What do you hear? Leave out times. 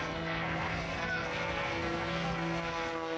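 Oracle Challenger aerobatic biplane's piston engine and propeller running at high power overhead, the pitch shifting up and down several times as it manoeuvres.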